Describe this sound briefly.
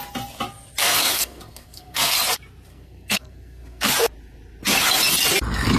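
Glass bottles being smashed one after another: a quick series of sharp shattering crashes.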